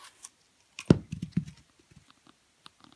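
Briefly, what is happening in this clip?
A Hamiltonstövare puppy biting and chewing an apple.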